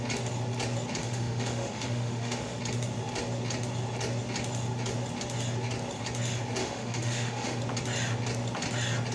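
Old Atlas metal shaper taking a roughing cut 30 thousandths deep: a steady motor hum with a rhythmic clatter and cutting noise repeating with each stroke of the ram. The cut sounds pretty good.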